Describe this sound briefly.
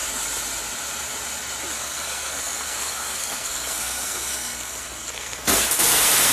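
Ground fountain firework spraying sparks with a steady hiss.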